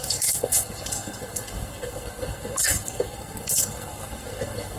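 A person eating rice and tomatoes with her hands close to the microphone: wet chewing and lip smacks, with a few short sharp clicks, the sharpest about three seconds in.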